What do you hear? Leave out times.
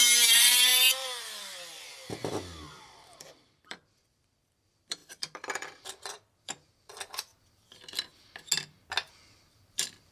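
Parkside cordless mini angle grinder's cut-off disc running and cutting through a printed circuit board.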